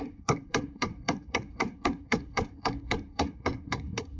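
Hammer blows on a flat chisel wedged into a sailboat's bronze stern tube (shaft log), driving out the old corroded fitting. The strikes are sharp and evenly spaced, about four a second.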